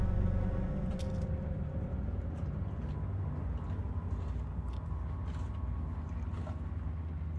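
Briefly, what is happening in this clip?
A boat's engine running with a steady low rumble.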